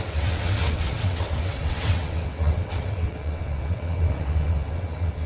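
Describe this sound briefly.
Steady low hum of outdoor background noise.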